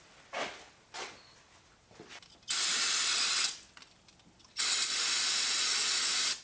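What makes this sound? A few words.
spray can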